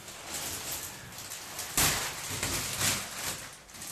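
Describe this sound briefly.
Large sheet of clear plastic mattress wrapping rustling and crinkling as it is handled and pulled away from a newly unpacked spring mattress.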